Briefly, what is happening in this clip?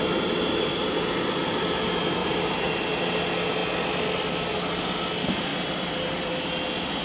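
Staple-making production line machinery running steadily.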